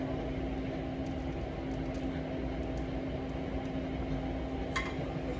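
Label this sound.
kitchen equipment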